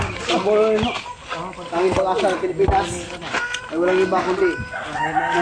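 Roosters crowing several times, with people's voices underneath and a couple of sharp knocks, one near the start and one about three seconds in.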